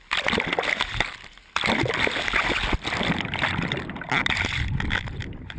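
Surf water splashing and sloshing around a wrist-mounted GoPro as it dips in and out of the waves, with two short muffled lulls in the first two seconds.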